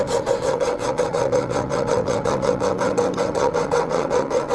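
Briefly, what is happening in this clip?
Small hacksaw cutting into a watch clamped in a vice, in quick, even back-and-forth strokes that rasp steadily.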